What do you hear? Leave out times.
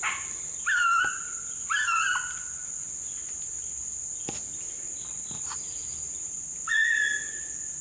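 Running hounds baying and barking in groups of calls over a steady, high-pitched chorus of crickets.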